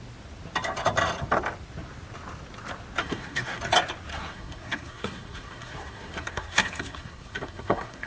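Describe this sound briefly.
Irregular clicks and knocks of fishing gear being handled on a small boat's wooden deck.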